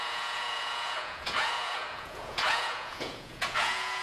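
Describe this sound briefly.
A remote-control toy forklift's small electric gear motors whining.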